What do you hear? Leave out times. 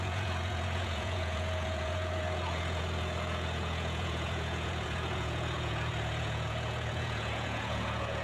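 A vehicle engine running steadily at an even low pitch.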